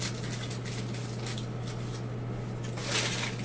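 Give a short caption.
Scattered light clicks and rustles of trading cards and foil pack wrappers being handled on a table, over a steady low electrical hum.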